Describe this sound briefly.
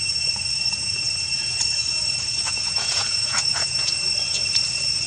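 Insects droning steadily in one high-pitched tone over a low, even hum.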